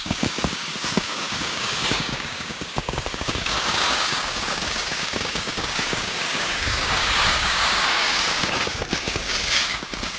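Skis sliding and scraping over snow, a continuous crackling hiss with many small clicks and knocks, picked up close to the ski boot.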